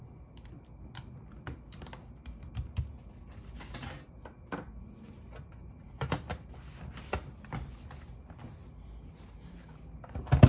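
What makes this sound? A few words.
laptop repair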